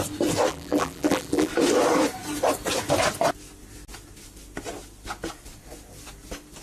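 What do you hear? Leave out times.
Wooden spatula scraping and stirring a gram flour and ghee mixture in a nonstick frying pan, in quick repeated strokes: two bouts of brisk stirring with a quieter stretch between them and softer stirring afterwards.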